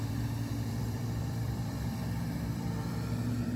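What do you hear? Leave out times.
LPG-fuelled engine of a Gansow/IPC 161 ride-on sweeper running steadily as the machine drives across brick paving with its sweeping brushes down. The machine is freshly repaired and serviced, with a new clutch. The engine note dips slightly a few times as the sweeper turns.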